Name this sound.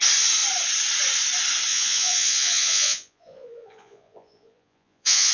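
spray gun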